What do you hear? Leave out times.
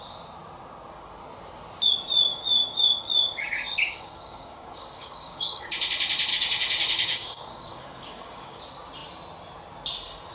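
Small birds chirping and singing in the background: scattered short calls, a quick series of falling notes and a brief dense trill.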